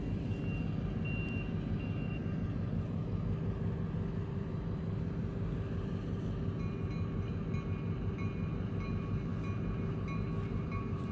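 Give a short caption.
Steady low engine rumble from a rail yard with a small switcher locomotive.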